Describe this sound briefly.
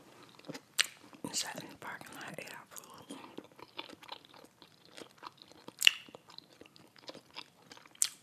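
Close-miked eating: a grilled hot pepper cheese sub topped with potato chips being bitten and chewed, with many sharp crunches of the chips among softer wet mouth sounds.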